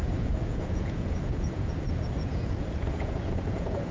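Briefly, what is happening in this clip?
Steady low wind rumble on the microphone over open water.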